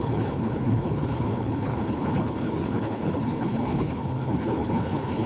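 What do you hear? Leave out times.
Peugeot 306 Cabriolet's 2-litre 16-valve four-cylinder engine and road noise heard from inside the cabin while driving.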